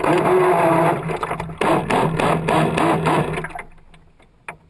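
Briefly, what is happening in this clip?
Radio-controlled speedboat recorded from a camera on its deck, running fast with its hull slapping the water and water rushing past.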